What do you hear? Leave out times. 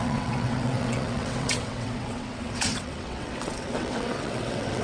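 Handling noise: a few faint, irregular clicks and taps as a plastic ketchup bottle is set down and a plate is handled.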